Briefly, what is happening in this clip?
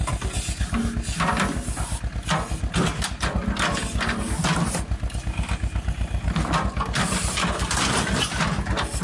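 Ursus C-330 tractor's two-cylinder diesel engine running steadily while working a Troll backhoe, with repeated crashes and clattering of wooden boards and corrugated sheet metal as the bucket pulls down and drops the shed debris.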